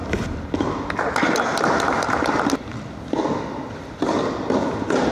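Tennis rally on an indoor carpet court: sharp racquet-on-ball strikes and ball bounces mixed with quick running footsteps, echoing in a large hall. Several louder knocks come in the first half, and a few more single thuds follow later.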